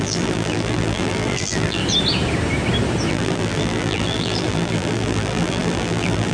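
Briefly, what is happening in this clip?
Steady rush of a waterfall pouring into its pool.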